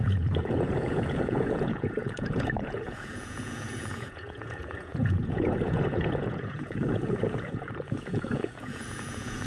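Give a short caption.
Scuba diver breathing through a regulator underwater: a short hiss of air drawn through the demand valve.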